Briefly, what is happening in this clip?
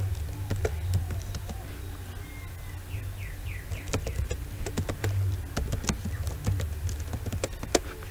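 Computer keyboard keys tapped at an irregular pace as a command is typed, over a steady low hum.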